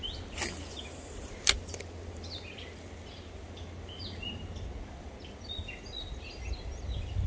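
Small birds chirping in short scattered calls over a steady low rumble, with one sharp click about one and a half seconds in.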